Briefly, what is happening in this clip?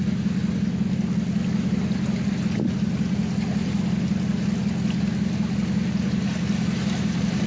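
Vehicle engine idling steadily, heard from inside the cab.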